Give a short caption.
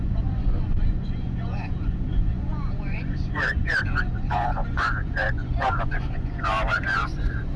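Car engine and road noise heard from inside the cabin while driving.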